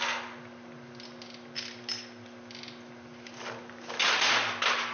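Metal tools and engine parts clinking and clattering as they are handled, with a cluster of louder knocks about four seconds in, over a steady background hum.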